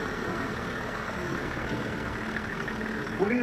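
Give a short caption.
School bus engine idling steadily during a roadworthiness inspection.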